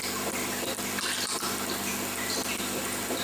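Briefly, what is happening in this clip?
Aquarium water trickling and dripping.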